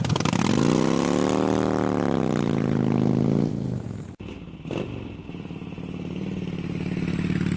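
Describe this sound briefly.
A 2009 Harley-Davidson Heritage Softail Classic's V-twin engine with an aftermarket Vance & Hines exhaust, idling steadily.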